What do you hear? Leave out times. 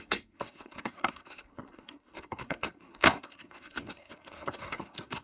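Stiff plastic doll-box packaging being pulled and twisted open by hand: irregular sharp crackles and clicks.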